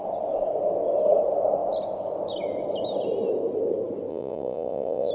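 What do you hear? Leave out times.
Small birds chirping in short, quick calls over a steady wash of sea waves.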